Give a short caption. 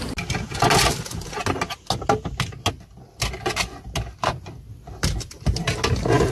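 Short clicks, knocks and rustles of hands working the overhead sunglasses compartment in a car's roof console and moving about the front seat.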